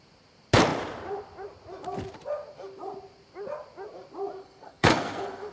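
Two single gunshots, about four seconds apart, each a sharp crack with an echoing tail. Short pitched calls are heard between them.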